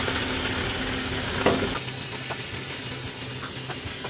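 Beef steak bites sizzling in hot butter in a frying pan, the sizzle easing a little after about two seconds. A couple of light clicks of a utensil against the pan.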